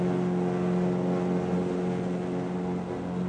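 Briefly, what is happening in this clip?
Airboat's engine and propeller running at cruising speed: a loud, steady drone.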